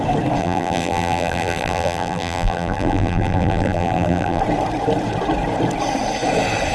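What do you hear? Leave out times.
Scuba regulator breathing heard underwater.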